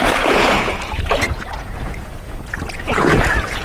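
Largemouth bass thrashing and splashing at the water's surface beside the boat as it is landed by hand: one splashy burst at the start and another about three seconds in.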